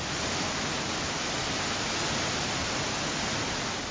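Waterfall: a steady, even rush of falling white water, cutting in suddenly.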